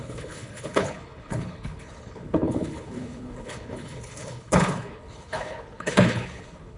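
Small craft items knocking and clattering as they are handled and set down on a wooden tabletop: about half a dozen short knocks, the two loudest in the second half.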